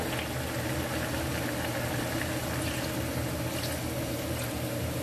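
Octopus simmering in its own juices in a wok, bubbling steadily as soy sauce is poured into the pan, with a steady low hum underneath.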